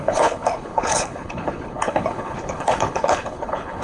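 Plastic packaging being handled: a thin plastic tray and a clear plastic bag crinkling, with scattered small clicks and two sharper clicks about three seconds in.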